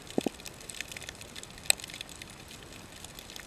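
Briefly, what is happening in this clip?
Underwater reef ambience: a faint steady hiss with scattered, irregular sharp clicks and crackles.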